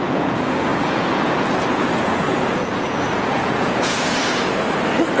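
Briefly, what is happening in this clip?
Steady city street traffic: a continuous wash of engine and tyre noise from vehicles passing.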